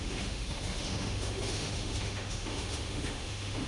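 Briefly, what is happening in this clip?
Automatic rapid test kit assembly machine running, with a low hum and its mechanisms clicking and knocking irregularly.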